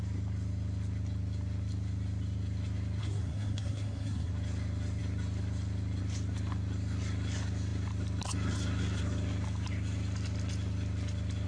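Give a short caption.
A steady low mechanical hum runs throughout.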